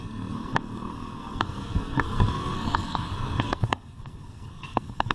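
City street traffic heard from a moving bicycle: car and motorcycle engines running close by, with irregular sharp clicks and knocks.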